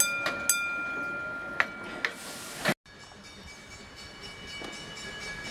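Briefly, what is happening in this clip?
Narrow-gauge passenger cars rolling slowly past.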